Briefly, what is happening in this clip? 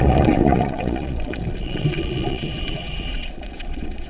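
A scuba diver's breathing heard underwater.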